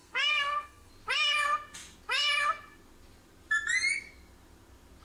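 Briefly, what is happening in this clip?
Rose-ringed parakeet giving a series of loud, harsh calls.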